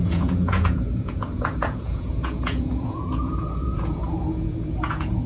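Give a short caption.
Scattered quiet clicks and knocks of an airsoft rifle's plastic and metal parts being handled, over a steady low hum.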